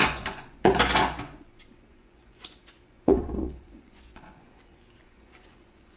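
Duct tape pulled off the roll in two long rips, then a dull bump from handling about three and a half seconds in. After that come faint small clicks and rustles as the tape is cut and pressed inside a motorcycle helmet shell.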